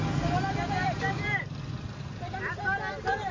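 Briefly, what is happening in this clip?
Street noise.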